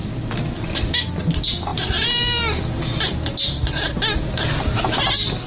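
A cat making a run of short, high-pitched chirping calls, with one longer meow-like call that rises and falls about two seconds in.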